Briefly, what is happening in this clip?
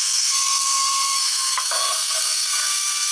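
Dremel rotary tool running with a fine drill bit, drilling small holes into beads: a steady high whine that shifts slightly up and down in pitch, with a few faint knocks.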